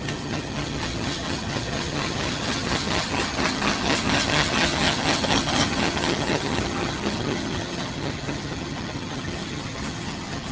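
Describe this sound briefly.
Freight train cars (tank cars, covered hoppers and boxcars) rolling past close by.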